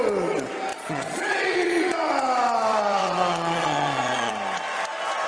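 A ring announcer's long, drawn-out shout, its pitch falling slowly for about four seconds after a shorter call near the start, with a crowd cheering beneath it.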